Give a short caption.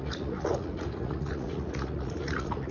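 Close-miked eating sounds of goat meat on the bone in curry broth, eaten by hand: chewing and biting with many short, wet clicks.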